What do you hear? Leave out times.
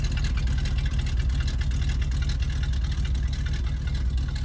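1979 Chevrolet C70 grain truck's 366 gasoline V8 running steadily with a low, even drone.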